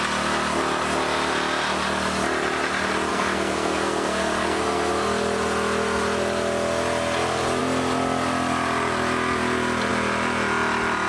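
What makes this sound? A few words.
small engine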